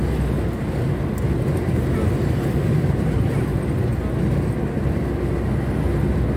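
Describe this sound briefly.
Steady low drone of engine, tyre and road noise heard inside the cabin of a square-body Volkswagen Voyage cruising on a highway.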